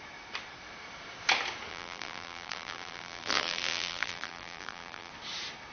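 A cat pawing and smacking at a computer's DVD drive and its tray. Scattered light clicks and taps, a sharp knock about a second in, and a half-second sliding noise a little past the middle, over a steady hiss.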